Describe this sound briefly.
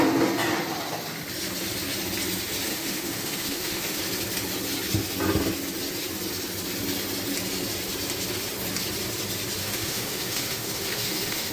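Steady hiss of frying in a large aluminium cooking pot, with a few knocks and clanks of a metal ladle against the pot.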